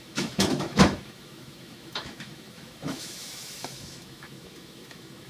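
Small dog playing with a toy on carpet: a quick run of soft thumps and knocks about half a second in, then a few scattered fainter knocks and a brief soft hiss.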